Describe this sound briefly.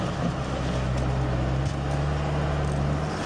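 Four-cylinder turbo diesel of a 2005 Bobcat T180 compact track loader running under load as the machine tracks and works its bucket, engine speed changing a few times.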